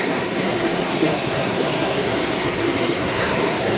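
Steady background noise, an even hum and hiss with a faint high whine in it, and no distinct events.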